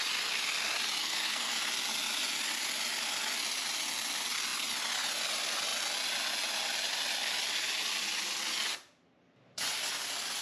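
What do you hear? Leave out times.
Can of spray-foam insulation dispensed through a foam gun, hissing steadily as the foam sprays out.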